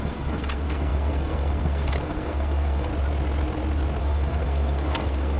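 A steady low hum runs throughout. Over it come three faint light ticks as a steel hard line is fed through a car's underbody and taps against it.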